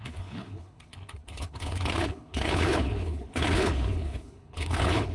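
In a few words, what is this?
RC car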